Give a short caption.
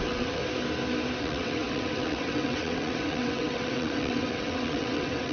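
Combustion blower of an A. O. Smith Cyclone MXi BTH-150 commercial gas water heater running steadily during its pre-purge before ignition: a steady whir with a few steady humming tones.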